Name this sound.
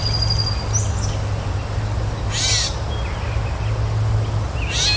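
waterfall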